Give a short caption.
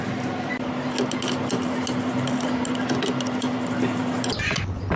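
Open-end spanner working a nut onto a bolt through a pine chair leg.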